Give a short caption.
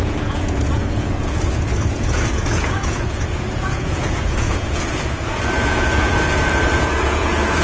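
Interior sound of a moving Stagecoach bus: a steady, loud low engine drone with road and body noise.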